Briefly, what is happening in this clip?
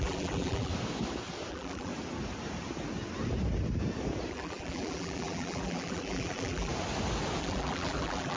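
Ocean surf breaking and washing up the shore in a steady rush, with wind gusting on the microphone a couple of times.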